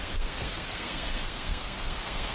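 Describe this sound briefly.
Water rushing over a small dam, a loud, steady hiss.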